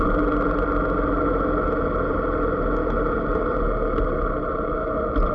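Motorcycle engine running steadily at low road speed, heard from the rider's position, with a low rumble underneath.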